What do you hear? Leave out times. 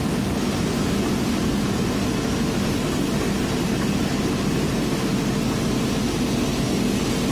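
GFM four-jaw radial forging machine working a red-hot steel bar: a loud, steady machine noise with a constant low hum, running without a break.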